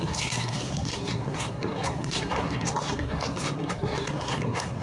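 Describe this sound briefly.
Close-miked eating of crispy fried chicken wings: biting, crunching and chewing, with many small clicks as meat is pulled off the bones.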